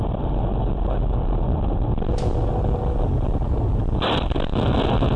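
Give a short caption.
Steady road and engine rumble inside a moving car, picked up by a dashcam.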